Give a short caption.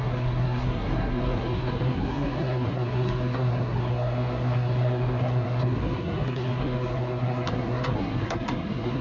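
A John Deere 5075E tractor's diesel engine running steadily under load while it works a loader grapple.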